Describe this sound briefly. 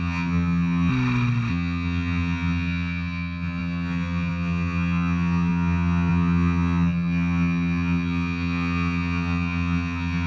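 190cc pit bike's single-cylinder four-stroke engine running at racing pace, on board. The revs climb and fall repeatedly as the bike accelerates out of corners and slows into them.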